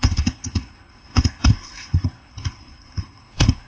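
Computer keyboard typing: irregular keystrokes in short clusters, with one sharper stroke near the end.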